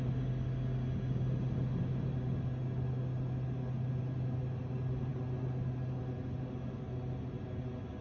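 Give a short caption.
Twin turboprop engines of a Turbo Commander 1000 heard from inside the cockpit during the landing roll.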